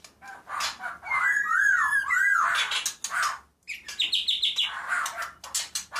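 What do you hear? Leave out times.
White-rumped shama singing: a long run of varied whistled phrases with looping, rising and falling notes, mixed with sharp clicks and harsh notes, broken by a couple of brief pauses.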